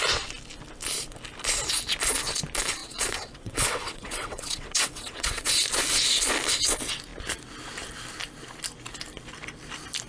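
Close-miked bites and chewing of a large burger, with irregular crunching and the paper wrapper crinkling; the crunching thins out in the last few seconds.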